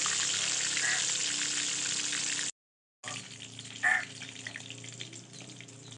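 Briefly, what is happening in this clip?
Gram-flour batter being mixed by hand in a steel bowl.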